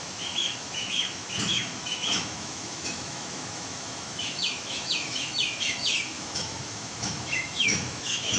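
Myna calling repeatedly: short chattering calls, a pause, a quick run of five sharp notes about halfway through, then more calls near the end.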